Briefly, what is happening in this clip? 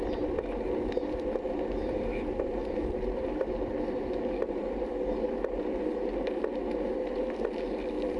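Steady muffled rumble of a bicycle rolling along asphalt, with wind and road vibration picked up by a camera mounted on the bike.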